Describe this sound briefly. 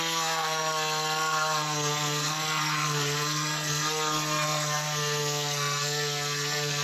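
Cordless DeWalt oscillating multi-tool running steadily as its blade cuts through a plastic battery case, a buzzing hum whose pitch wavers slightly as the blade bites into the cut.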